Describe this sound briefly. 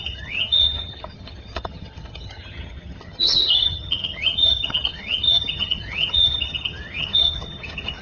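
A songbird calling in bouts. Each bout opens with a loud, sharp note.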